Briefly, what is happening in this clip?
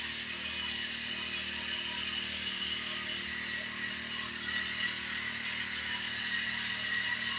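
Small four-stroke engine of a Bison power spray machine running steadily, with a steady high hiss as the nozzle sprays a fine mist.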